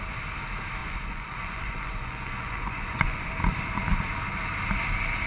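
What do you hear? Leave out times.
Motorcycle engine running on the move, mostly covered by rushing wind noise on the microphone.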